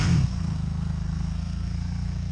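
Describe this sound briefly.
Kawasaki Brute Force ATV towing a toboggan over snow.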